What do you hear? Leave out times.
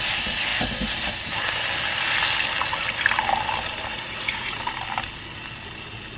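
Chopped green onion, onion and garlic stir-frying in a pot, a steady sizzling hiss, stirred with long metal chopsticks.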